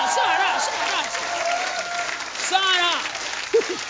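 Studio audience applauding, with voices calling out over the clapping.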